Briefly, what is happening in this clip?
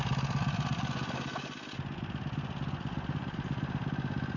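Homemade dirt bike's single-cylinder Tillotson 225 racing engine running as the bike is ridden, an even firing pulse throughout.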